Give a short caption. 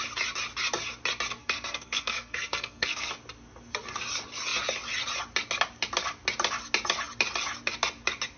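A spoon stirring instant mashed potatoes in a stovetop pot, scraping and clinking against the metal, with a few brief pauses.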